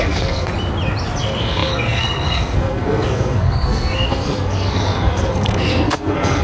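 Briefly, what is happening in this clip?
Birds chirping, many short high calls scattered over steady outdoor background noise.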